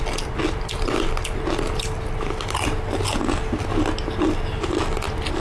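Two people crunching and chewing crispy deep-fried pork chicharon bagnet bites, close to the microphone, in quick irregular crunches, with a faint steady hum beneath.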